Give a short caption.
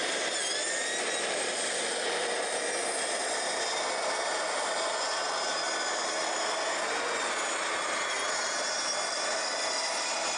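TICHOP TPS-140BL-B cordless plunge saw running at full speed on speed setting 6, its blade cutting through an 18 mm laminated wood panel across the grain along a guide rail. The cutting noise is steady and loud, with a faint whine that shifts a little in pitch.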